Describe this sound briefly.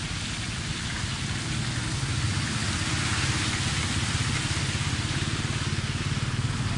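Small motorbike engine running steadily at low speed, with an even hiss of tyres on the wet, flooded road.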